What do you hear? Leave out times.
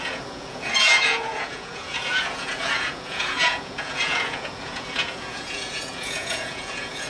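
A metal utensil stirring cream sauce in a stainless steel pan, scraping and clinking irregularly against the bottom and sides.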